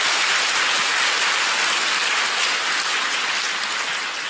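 A large audience applauding, an even patter of many hands that slowly dies away near the end.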